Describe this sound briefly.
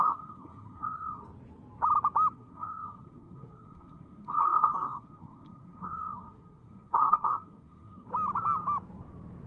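Zebra dove (local perkutut) cooing.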